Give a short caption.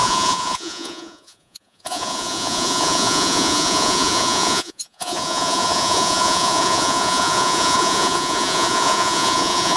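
Milling machine running steadily with a small cutter working a brass block, a constant whine over the machine noise.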